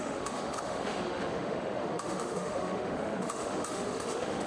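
Épée blades clinking against each other several times at irregular moments, sharp metallic contacts during a fencing exchange, over a steady hum of hall noise.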